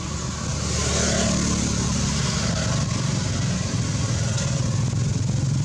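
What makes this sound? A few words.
engine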